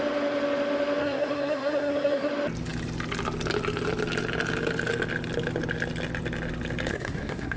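A blender running with a steady hum for about three seconds. It then gives way to a thick smoothie pouring from the blender jar into a plastic cup, with wet dripping and splattering.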